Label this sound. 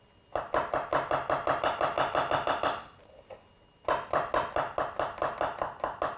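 knife chopping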